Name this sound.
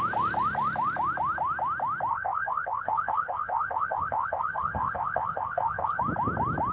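siren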